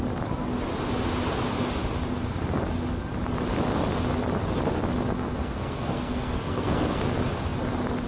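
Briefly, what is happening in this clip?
Wind buffeting the microphone on a harbour ferry's deck, over water washing past the hull and the ferry's engine humming a steady low tone that fades in and out.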